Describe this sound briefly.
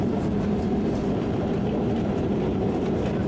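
Ikarus 260.50 city bus under way, heard from inside the cabin: a steady engine drone with road noise and the rattle of the bus body.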